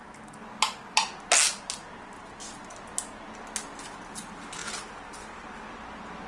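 Protective plastic film being peeled off a new graphics card. A few sharp crackling rips come in the first two seconds, the longest about one and a half seconds in, and fainter crinkles are scattered after them.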